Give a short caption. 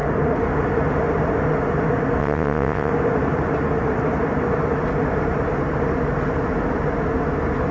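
Steady drone of an airliner cabin in flight: jet engine and rushing airflow noise, with a constant mid-pitched hum running through it.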